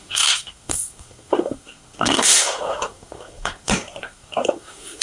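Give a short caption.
LEGO bricks and Technic pins, axles and a gear being snapped and pressed together by hand, a run of sharp plastic clicks, with several longer bursts of rattling from loose plastic parts being handled.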